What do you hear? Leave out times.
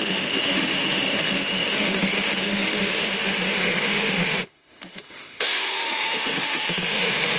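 Saker mini cordless electric chainsaw with a 4-inch bar running and cutting through a log about as thick as the bar can take.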